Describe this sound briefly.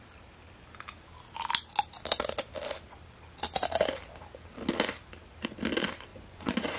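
A person chewing Calbee Kamaage kettle-cooked potato chips.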